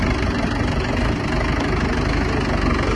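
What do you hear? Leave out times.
Swaraj 843 XM tractor's three-cylinder diesel engine running steadily under load as it pulls a tine cultivator through the soil.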